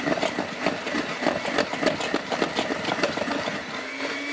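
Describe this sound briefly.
Electric hand mixer running with its beaters in a plastic bowl of ice cream, milk and crushed cookies.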